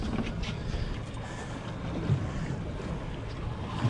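Yamaha 200 hp outboard motor idling steadily, with wind on the microphone and a few light knocks.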